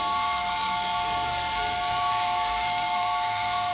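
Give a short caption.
Double-headed steam locomotives' whistles sounding together in one long held chord of several steady tones over hissing steam.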